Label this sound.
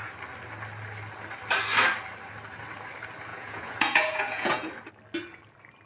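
spatula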